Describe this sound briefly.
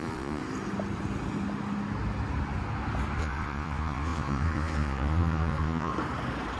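Motor vehicle engine running steadily at low revs, mixed with city street traffic.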